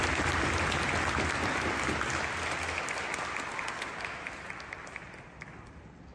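A stadium crowd applauding, a dense spread of many hands clapping that dies away over the last couple of seconds.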